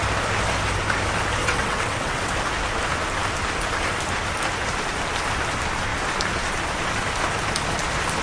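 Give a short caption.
Steady rain falling, an even hiss with many individual drops heard as short, sharp ticks scattered throughout.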